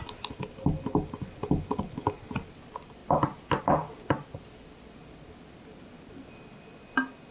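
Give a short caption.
Wooden stirring stick tapping and clinking against the sides of a glass measuring cup while food colouring is stirred into sugar and corn-syrup syrup.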